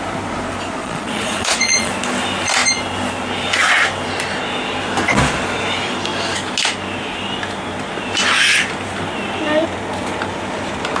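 Adjustable dumbbells and their weight plates being handled in and out of their cradles: a string of separate metallic clanks and clicks, two of them ringing, with short sliding scrapes between and one heavier thump about five seconds in.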